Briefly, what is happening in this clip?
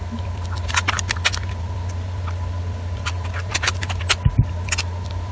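Scattered sharp clicks and taps from handling a smartphone while rubber bands are stretched and wrapped around it, over a steady low hum.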